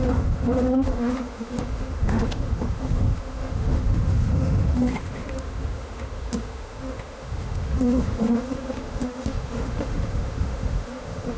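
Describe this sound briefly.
Honeybees buzzing in a steady hum around an opened hive, with a low rumble underneath and scattered knocks and clicks as the hive's frames are worked.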